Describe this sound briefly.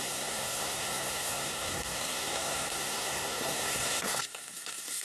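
Onions and tomato pieces sizzling in oil in a stone-coated nonstick frying pan.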